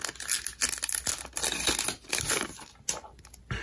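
Foil wrapper of a hockey card pack crinkling and tearing as the cards are pulled out of it: a dense run of crackles that mostly stops about three seconds in, with a few more near the end.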